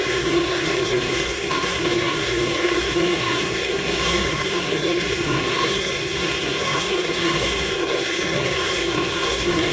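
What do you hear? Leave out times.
Electric hand mixer running with its twin beaters in a bowl, beating margarine, butter, sugar and egg into cookie dough.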